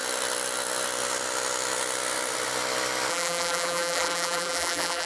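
Rotary hammer drilling into a concrete floor, running steadily throughout, boring the hole for a half-inch wedge anchor.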